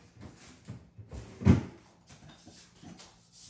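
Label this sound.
kitchen handling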